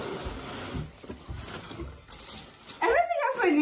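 Paper and tissue paper rustling as hands dig into a cardboard box and pull out the packing, with a few soft knocks. About three seconds in, a drawn-out excited exclamation, falling in pitch, takes over.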